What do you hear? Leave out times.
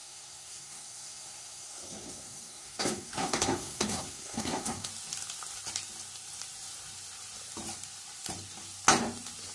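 Sliced onions and spices sizzling in hot oil in a metal kadhai, a steady hiss.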